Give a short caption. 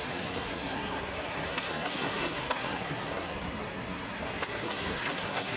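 Freight train of covered hopper cars rolling past close by: a steady, loud rumble of the cars with wheels clicking and clacking over the rails.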